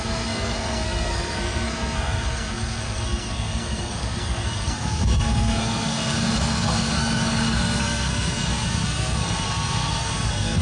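Boat engine running steadily at trolling speed, a low even drone, with a brief thud about four and a half seconds in.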